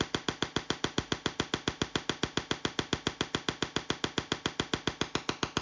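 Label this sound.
Tesla coil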